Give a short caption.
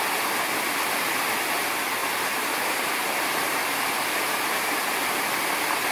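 Steady rushing noise.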